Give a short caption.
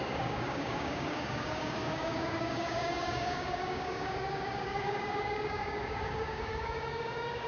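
N700S Kamome shinkansen moving along the platform as it gathers speed, its traction motors giving a whine of several tones that rise slowly in pitch over the rumble of the cars.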